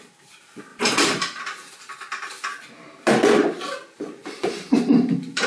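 Plastic Ninja blender jug lifted off its base and tipped over a plastic mixing bowl: irregular knocks and clatters of plastic on plastic, with the rustle of blended bread crumbs pouring out. There are three main bursts: about a second in, a little after three seconds, and near the end.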